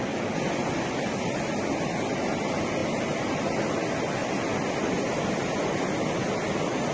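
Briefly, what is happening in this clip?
Floodwater pouring through the open spillway gates of the Salal hydroelectric dam, a steady, unbroken rush of falling water.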